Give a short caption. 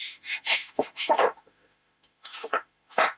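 Foam ink blending tool rubbed along the edges of a sheet of paper to distress them with ink.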